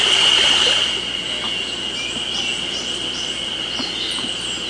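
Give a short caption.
Steady trickling water noise from an aquarium.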